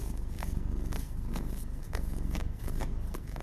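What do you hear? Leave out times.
Long fingernails scratching and tapping on knit knee-high socks: an irregular run of short, crisp scratches.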